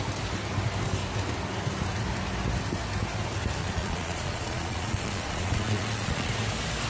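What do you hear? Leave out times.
Model train running on the layout's track.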